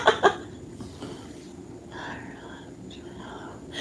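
A woman's soft laughter trailing off in a few short breathy bursts in the first half-second, then a faint whispered murmur and breathing about two seconds in, in a quiet small room.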